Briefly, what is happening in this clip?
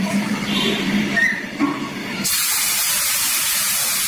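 Sugar syrup poured into moong dal and gram flour frying in hot ghee in a metal kadai.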